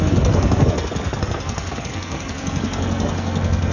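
Suzuki Jimny Katana's F10A 1.0-litre four-cylinder engine idling with a rapid, even "tik tik tik" ticking over its hum. It is the very noisy ticking the owner complains of on starting the engine.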